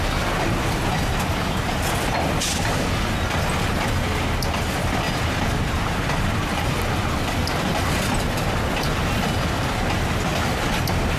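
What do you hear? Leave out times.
Empty steel ore wagons of a freight train rolling past, with a steady rumble and wheels clicking over the rail joints.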